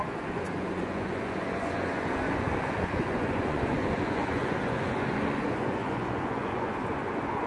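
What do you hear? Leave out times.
Steady traffic and vehicle engine noise, an even rumble with no distinct events.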